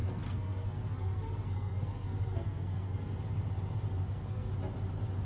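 Steady low drone of a John Deere X9 combine's engine and threshing machinery running while harvesting, heard from inside the cab.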